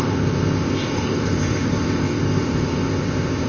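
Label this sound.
tire iron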